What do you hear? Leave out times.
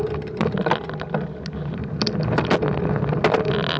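Road bicycle setting off from a standstill and picking up speed, heard through a bike-mounted camera.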